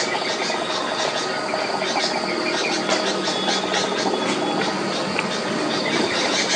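Birds chirping in many short, scattered calls over a steady background of insects trilling.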